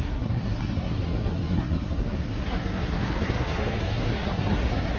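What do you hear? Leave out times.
Sea surf breaking and washing over a pebble beach, with heavy wind rumble on the microphone.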